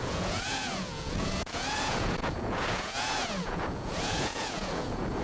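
Brushless motors of a small FPV racing quadcopter (ZMX 2205 2633kv) whining, the pitch swooping up and down about once a second with the throttle, with wind rushing over the onboard microphone.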